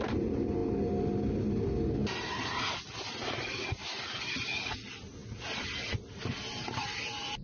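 Car wash vacuum hose running. A low rumble gives way abruptly, about two seconds in, to a loud hiss of air rushing into the nozzle as it is worked over the car's carpet, wavering as the nozzle moves. It cuts off sharply near the end.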